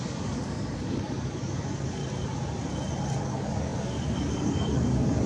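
Steady low rumble of road traffic and vehicle engines, swelling slightly near the end, with a faint thin high tone in the middle.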